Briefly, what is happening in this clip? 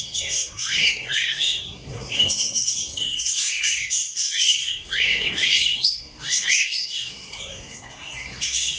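A flock of cockatiels chirping and calling without pause, many short calls and quick downward whistles overlapping one another.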